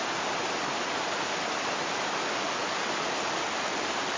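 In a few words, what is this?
river rapids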